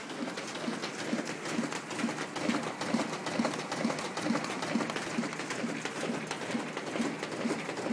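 Office printing machine running off flyers, sheets feeding through in a steady mechanical rhythm of about two to three beats a second, with quick clicks over it.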